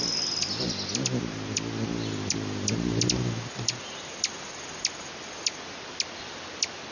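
Low hum of a female rufous hummingbird's wings as she hovers in to her nest, stopping about three and a half seconds in. A series of sharp ticks follows, falling into an even beat a little over half a second apart near the end.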